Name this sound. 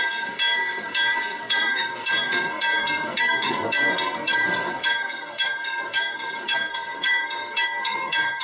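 level crossing bell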